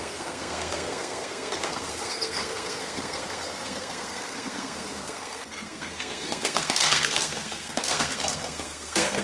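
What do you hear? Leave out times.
Motorised Lego trains running on plastic track, a steady whir with wheels clicking over the track joints.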